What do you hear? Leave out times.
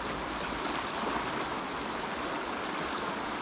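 Fast, shallow mountain stream rushing steadily over rocks and boulders.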